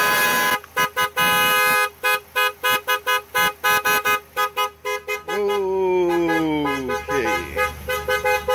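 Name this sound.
car horn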